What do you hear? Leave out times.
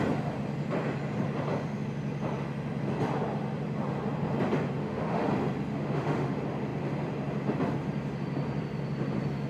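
Inside a KiHa 47 diesel railcar under way.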